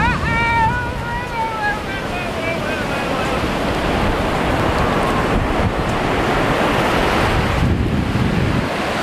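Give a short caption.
Surf washing up on a sandy beach, with wind buffeting the microphone.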